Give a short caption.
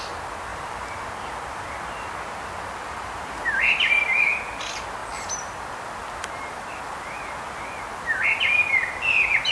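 Male common blackbird (Turdus merula) singing.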